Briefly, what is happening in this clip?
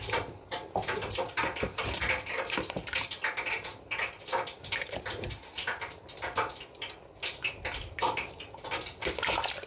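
Rice in stock being stirred with a wooden spoon in a stainless steel pot: liquid sloshing and dripping, with irregular knocks and clicks of the spoon and pot.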